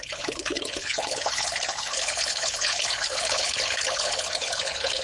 agua grifo
just a water flowing out the faucet
faucet, water, fill